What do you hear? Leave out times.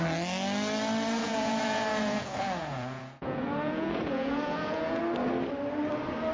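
Classic Ford car engines revving and accelerating away one after another. First comes a rev that rises and falls. After an abrupt cut, one engine climbs steadily in pitch under hard acceleration. After a brief drop-out, more revs rise and fall.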